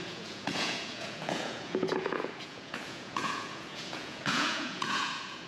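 Pickleball paddles hitting a plastic pickleball during a rally: a string of sharp pops, roughly one every second.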